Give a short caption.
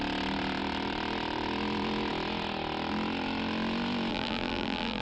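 A 2007 Suzuki QuadRacer 450's single-cylinder four-stroke engine running as the quad rides along at low speed.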